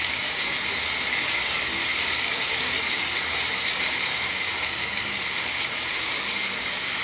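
Pork steak simmering in its marinade in a pan, the liquid bubbling and sizzling steadily.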